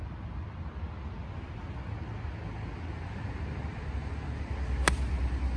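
A golf ball struck off the tee with a pitching wedge: one sharp click about four and a half seconds in. Under it, a steady low rumble that grows louder near the end.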